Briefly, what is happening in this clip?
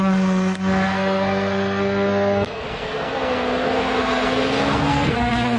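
Rally1 rally car's turbocharged 1.6-litre four-cylinder engine at high revs.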